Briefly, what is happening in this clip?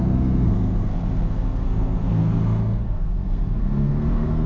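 Porsche 718 GTS engine heard from inside the cabin while driving on a wet track, over a steady rumble of tyre and road noise.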